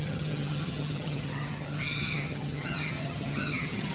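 A crow cawing three or four times in the second half, over a steady low rumble of traffic.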